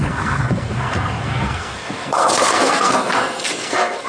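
Bowling ball landing on the wooden lane and rolling with a low rumble for about two seconds, then crashing loudly into the pins with a rattle of pins scattering.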